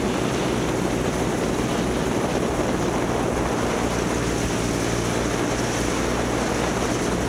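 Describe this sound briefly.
Kid kart's small two-stroke engine running hard at racing speed, with a steady drone whose pitch rises and falls slightly with engine speed.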